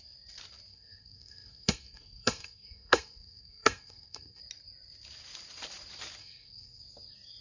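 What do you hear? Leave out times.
Tetrao Panus hatchet chopping small branches into short lengths against a log: a long series of sharp, irregular chops, some in quick runs of two or three. A steady high-pitched tone runs underneath.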